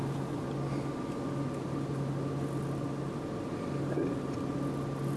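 Car engine running at low speed, heard from inside the closed cabin as a steady low hum.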